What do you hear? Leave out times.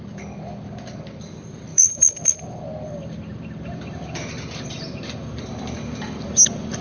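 Male blue-crowned hanging parrot (serindit) calling.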